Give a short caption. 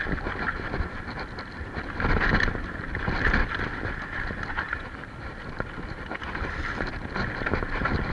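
Mountain bike descending a rough dirt and rock singletrack: a steady rush of tyre and trail noise with the bike rattling, broken by sudden loud jolts as it hits bumps.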